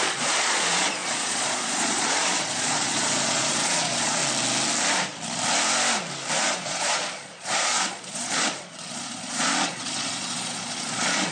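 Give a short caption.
Monster truck engine revving hard again and again, its pitch rising and falling, with frequent brief drops in level between bursts of throttle as the truck drives on the dirt.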